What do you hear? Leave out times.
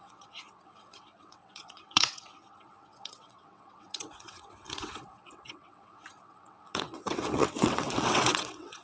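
Chunks of roasted edible clay knocking together and a woven plastic sack rustling as gloved hands handle the lumps: scattered sharp clicks now and then.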